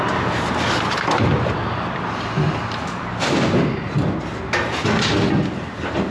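Several irregular knocks and clunks as hands and a work light bump against the metal of a truck's engine bay, over steady background noise.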